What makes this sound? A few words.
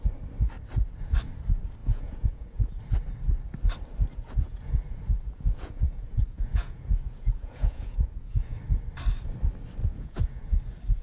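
footsteps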